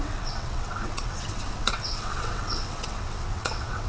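A few faint, sharp clicks and small scratchy ticks as a small metal drawing compass is handled and set onto a warmed wax-painted board, over a low room hum.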